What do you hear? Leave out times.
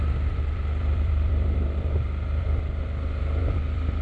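Honda NC750X motorcycle's parallel-twin engine running under way, a steady low rumble with road noise.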